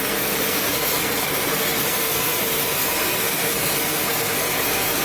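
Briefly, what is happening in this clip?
Band sawmill running and sawing lengthwise through a cempedak log, a loud steady whine and rasp of the blade in the wood with the motor's hum beneath.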